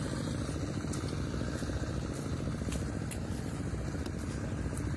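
A small engine running steadily, with a few faint ticks over it.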